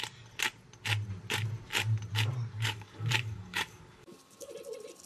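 Hand-twisted pepper grinder grinding black pepper: a run of sharp ratcheting clicks, about three a second, over a low grinding rumble, stopping about four seconds in.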